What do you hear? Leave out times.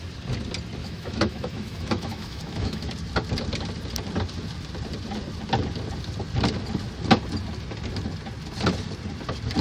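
Small ride-on kiddie train running, heard from inside its open car: a steady rumble and rattle with irregular knocks and clicks.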